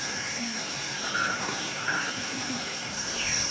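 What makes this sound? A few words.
insects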